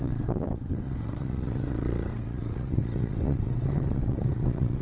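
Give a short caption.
Four-wheeler (ATV) engine running as it drives over snow.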